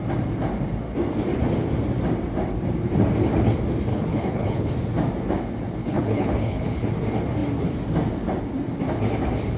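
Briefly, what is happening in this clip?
Hankyu 1300 series electric train pulling out of the station, its wheels clacking loudly over the rail joints.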